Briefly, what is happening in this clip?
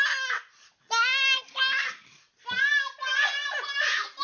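A toddler's high voice calling out and sing-shouting in a string of short calls.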